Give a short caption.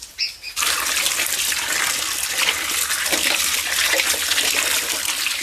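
Taro corms dropped into a steel bowl with a few separate knocks.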